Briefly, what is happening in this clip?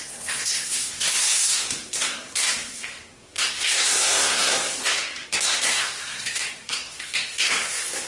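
Silver aluminium foil tape being pulled off the roll, torn and pressed onto ceramic tile, crackling and ripping in irregular bursts with short pauses between strips.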